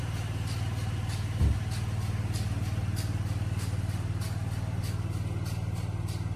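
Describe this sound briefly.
Engine of a small farm tractor running steadily while it works a flooded field.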